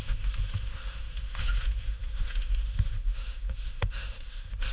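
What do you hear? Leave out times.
Mountain bike riding fast down a dirt forest trail: a steady rumble of wind on the microphone, with the bike rattling over the bumps and sharp knocks at several points.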